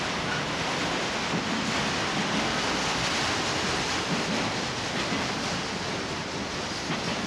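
Union Pacific autorack freight cars rolling past on the rails: a steady rushing rumble of wheels on track, with occasional clicks and knocks.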